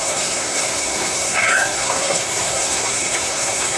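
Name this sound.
cat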